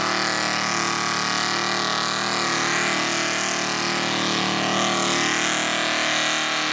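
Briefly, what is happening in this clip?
Mega truck's engine revving hard as it churns through a mud bog on spinning tires.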